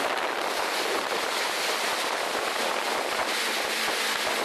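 Jet ski running at speed with a loud, steady rush of water from its wake and spray, and wind buffeting the microphone in rapid low thumps.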